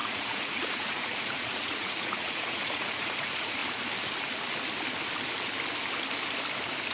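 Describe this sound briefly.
Shallow stream pouring over a low rock ledge in a small rapid: a steady, even rush of water.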